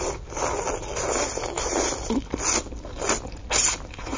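Close-miked eating of noodles from a noodle soup: slurping and chewing, with several short sharp slurps, the loudest a little before the end.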